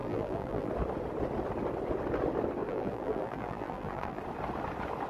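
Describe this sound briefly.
Moving passenger train heard from an open coach doorway: a steady rush of running noise, with wind buffeting the microphone.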